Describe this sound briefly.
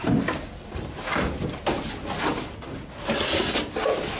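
Cardboard packaging being handled: the carton's flaps and inserts shifted and a small cardboard accessory box taken out and opened. About seven irregular knocks and scrapes.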